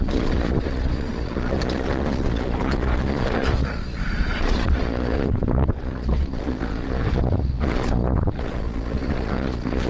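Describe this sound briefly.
Wind rushing over the microphone and tyres on dirt during a fast mountain-bike descent, with frequent knocks and rattles from bumps and landings.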